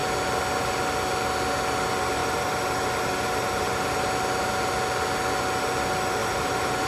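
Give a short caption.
16mm film projector running steadily: an even hum and hiss with several steady tones.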